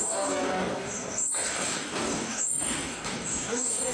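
Indistinct human voices with no clear words, running on at a steady level with short dips about every second.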